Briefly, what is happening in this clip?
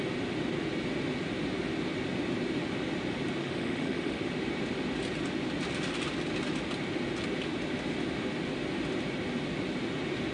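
Steady cabin noise of an Airbus A320 on its landing approach: an even rumble of engines and airflow heard from inside the cabin.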